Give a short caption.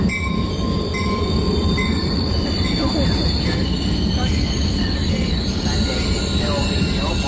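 Caltrain commuter train pulling into the station.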